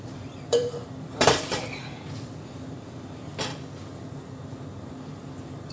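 A stainless steel mixing bowl and a metal mesh sieve knocking and clinking as oily carrot pulp is scraped out with a silicone spatula: three sharp knocks, the loudest about one and a half seconds in and the last, smaller one after about three and a half seconds. A faint steady hum runs underneath.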